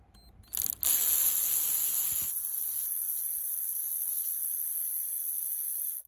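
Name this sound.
power tool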